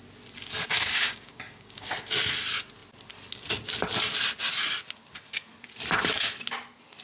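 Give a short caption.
Knife cutting raw beef tongue on a plastic cutting board.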